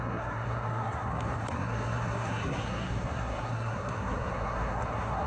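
Steady background noise with a continuous low hum, and one sharp click about one and a half seconds in.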